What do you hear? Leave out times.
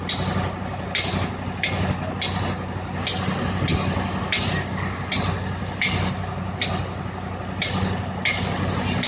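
Truck crane's diesel engine running steadily at low revs.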